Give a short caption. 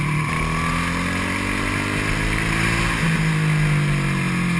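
Onboard sound of a four-stroke rental kart engine at racing pace, its revs climbing along the straights and dropping back into the corners several times.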